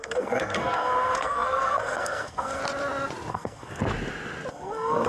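Hens in a coop calling with drawn-out, wavering notes and clucks, over sharp clicks and rattles of a metal hasp latch being worked on the wooden door. The hens' calls grow louder near the end.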